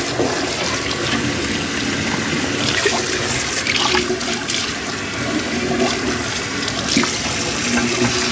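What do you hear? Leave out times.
A few clicks and knocks.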